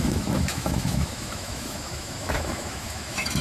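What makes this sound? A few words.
cassava roots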